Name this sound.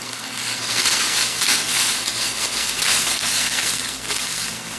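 rustling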